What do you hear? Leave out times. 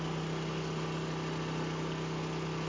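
Champion 3500-watt dual fuel inverter generator's single-cylinder engine running steadily on propane.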